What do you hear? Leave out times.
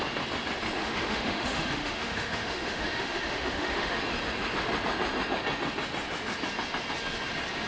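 Freight train cars, mostly loaded centerbeam lumber flatcars, rolling steadily past at close range: the continuous noise of steel wheels running over the rails.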